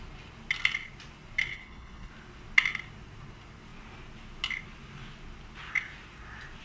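Shell of a hard-boiled egg being cracked and peeled by hand: about six sharp little cracks and clicks, roughly one a second, the loudest about two and a half seconds in.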